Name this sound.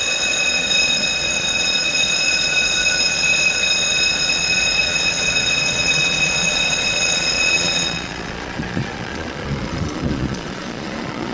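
crossing bell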